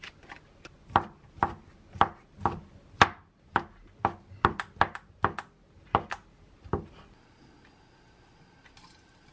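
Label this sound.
frying pan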